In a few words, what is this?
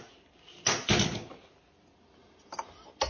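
metal parts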